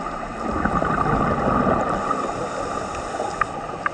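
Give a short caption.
Scuba diver breathing through a regulator underwater.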